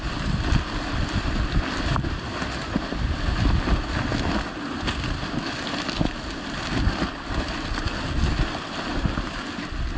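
Wind buffeting the microphone in uneven gusts while someone walks through dry grass and cattails, the stalks rustling and brushing against the camera.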